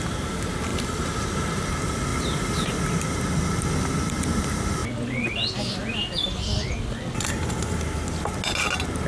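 Steady outdoor background noise; about five and a half seconds in, a bird chirps several times in quick short notes. Near the end come a few sharp clinks of a metal spoon on steel cookware.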